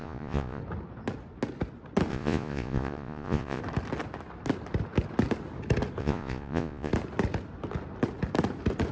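Fireworks display: aerial shells bursting in a dense, irregular barrage of bangs and crackles, several a second, with the loudest bangs just after the start.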